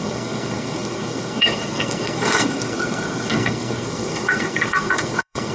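Metal measuring cups clinking faintly against each other as one is tipped to pour molten bismuth into the other: a sharp clink about one and a half seconds in, a short ring a second later, then a quick run of small clinks near the end.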